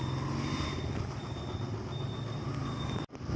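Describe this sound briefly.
Road noise heard from a moving motorcycle.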